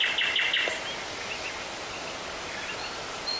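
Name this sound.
bird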